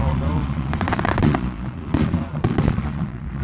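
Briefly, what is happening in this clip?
Aerial fireworks going off: a string of sharp bangs and cracks at irregular intervals over a low rumble.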